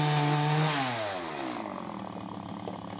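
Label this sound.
chainsaw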